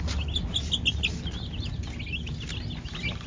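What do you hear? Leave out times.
A brooder full of baby chicks peeping, many short high chirps overlapping without a break.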